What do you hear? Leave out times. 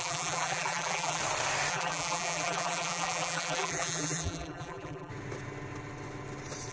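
Tractor engine running steadily while the bale wrapper's hydraulics are worked from the control levers: several bursts of rushing hiss as hydraulic oil flows to tip the wrapping table and drop the wrapped round bale.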